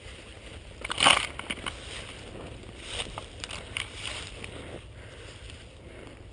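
Footsteps crunching through dry bush undergrowth, twigs and leaf litter crackling and snapping underfoot in an uneven rhythm, with one loud crunch about a second in. A low rumble of wind or handling on the helmet-mounted camera lies under it.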